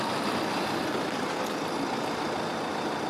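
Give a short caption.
Vauxhall Insignia estate car moving slowly at close range, its engine and tyres giving a steady low running noise that swells slightly as it passes.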